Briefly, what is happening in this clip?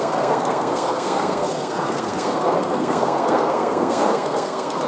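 Sawmill lumber stacking line running: a steady loud mechanical din of chain conveyors and rollers, with irregular clicks and clatter of boards and steel throughout.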